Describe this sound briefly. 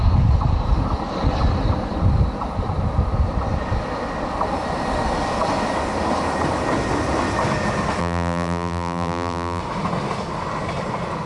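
A JR Freight EH500 electric locomotive hauling a long container freight train past. The wheels clatter over the rail joints.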